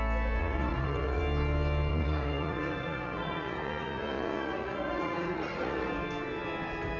Camogli, Genua, Italien - Orgelspiel und ein Kommen und Gehen
Die Messe beginnt, das Leben auf dem Kirchplatz nimmt seinen Lauf. Am Kircheneingang herrscht ein Kommen und Gehen. Die unvermeindliche Vespa bildet den Schluss der himmlischen Klänge.
San Rocco Genoa, Italy, 30 March 2014